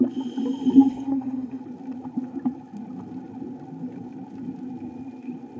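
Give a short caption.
Underwater breathing of a scuba diver through a regulator.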